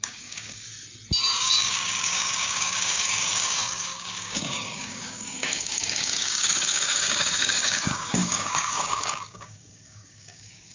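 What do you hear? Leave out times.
Sharp plastic clicks and clatter from a motorised toy train and its plastic track.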